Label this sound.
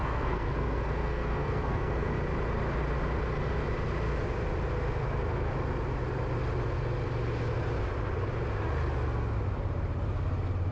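road noise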